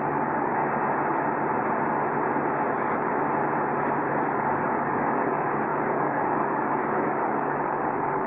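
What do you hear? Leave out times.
Steady cabin noise of an Airbus A320 in flight, heard from a window seat beside the engine: the jet engine and the airflow past the fuselage make an even, unbroken rush.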